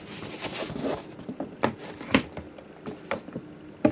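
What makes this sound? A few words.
plastic bag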